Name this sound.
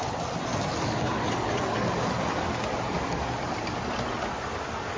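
model train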